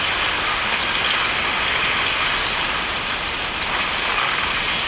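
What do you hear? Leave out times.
Tsunami floodwater surging through a town: a steady, dense rushing noise that grows slightly louder.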